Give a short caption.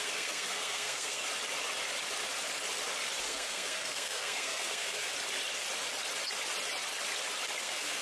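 Steady rush of a stream flowing, an even watery hiss.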